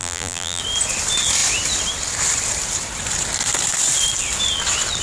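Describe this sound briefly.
Leaves and stems rustling and snapping as wild ferns are pulled up by hand from the undergrowth, with short bird chirps in the background.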